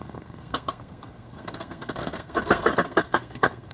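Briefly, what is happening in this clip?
Cat fur rubbing against a phone's microphone.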